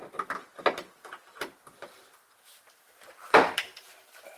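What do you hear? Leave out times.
Scattered clicks and knocks of tools and hardware being handled.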